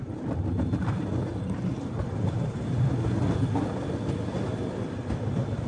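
Bamboo train (norry) running along the rails: a steady, loud rumble of its small motor and steel wheels on the track.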